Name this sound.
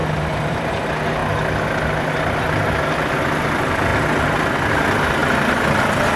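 truck engine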